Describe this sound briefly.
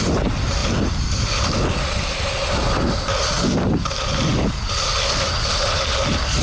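Wind buffeting an action camera's microphone as a BMX race bike is ridden at speed round a dirt track.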